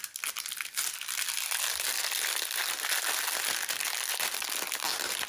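Clear plastic bag crinkling and crackling as hands open it and handle the wrapped packets of diamond-painting drills inside, in quick irregular crackles.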